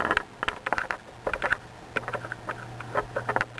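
A computer's CD-ROM drive reading a newly inserted disc: scattered light clicks and ticks, with a steady low hum from the spinning disc that grows stronger about one and a half seconds in.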